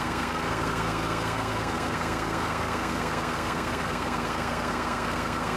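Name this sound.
tractor engine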